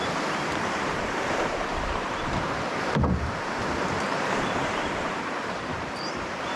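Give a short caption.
Steady rush of waves and wind.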